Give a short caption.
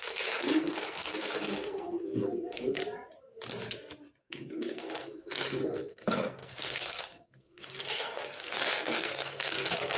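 Plastic packaging of Luwak White Koffie instant-coffee sachets crinkling and rustling as it is handled, with many small clicks and knocks. There are a few brief pauses.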